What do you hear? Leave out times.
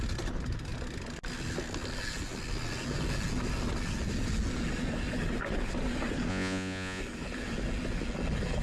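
Santa Cruz 5010 mountain bike rolling over a dusty dirt singletrack: steady tyre rumble and chassis rattle, with wind buffeting the microphone.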